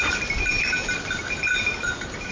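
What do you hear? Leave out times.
A hunting dog's bell jingling on and off as the dog works through the brush.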